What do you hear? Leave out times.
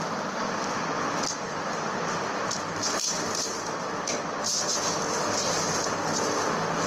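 Plastic packaging crinkling in short, scattered bursts as it is handled and unwrapped, over a steady rushing background noise.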